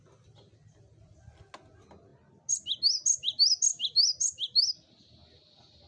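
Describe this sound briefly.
Cinereous tit singing.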